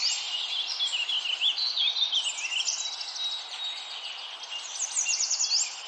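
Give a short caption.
A warbler singing.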